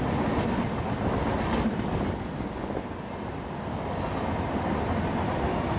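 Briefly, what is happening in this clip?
A WDP4D diesel locomotive's engine runs under load as it passes at speed.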